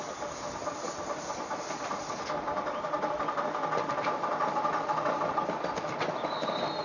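Miniature steam locomotive drifting toward the listener. Steam hisses from its cylinder drain cocks and cuts off abruptly about two seconds in, while its running and the clicking of its wheels on the track grow steadily louder as it nears.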